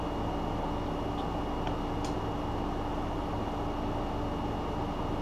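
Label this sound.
machine hum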